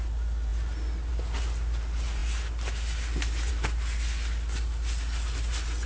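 Room tone: a steady low hum with a few faint, scattered clicks.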